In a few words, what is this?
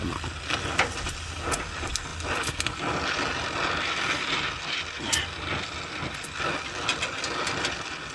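arc welder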